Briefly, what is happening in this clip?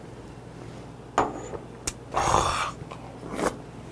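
A person eating close to the microphone.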